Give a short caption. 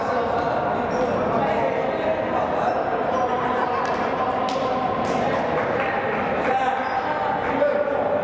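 Basketball bouncing on a hardwood gym floor and sneakers squeaking, amid spectators' indistinct chatter echoing in the gym.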